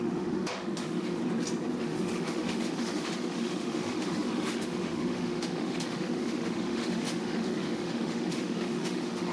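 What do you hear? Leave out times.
Oil sizzling and crackling in frying pans as mixed vegetables and prawns fry, over a steady fan hum.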